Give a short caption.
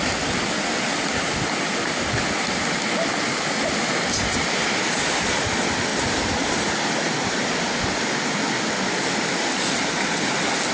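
Steady, even rushing hiss of open-air background noise over wooded scrub, with a few faint short clicks scattered through it.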